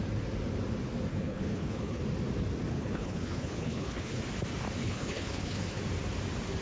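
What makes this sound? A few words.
rain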